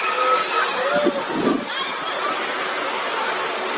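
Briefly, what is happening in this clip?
Distant voices of cricket players calling out across an open field over a steady outdoor hiss.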